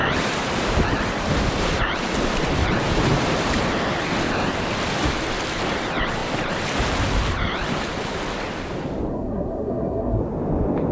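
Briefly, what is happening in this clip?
Rushing whitewater of a river rapid heard from a kayak: a faint, steady hiss of churning water.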